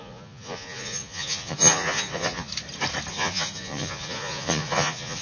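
Irregular clinks, scrapes and knocks of climbing gear and rope being handled during a trad climb, loudest about two seconds in.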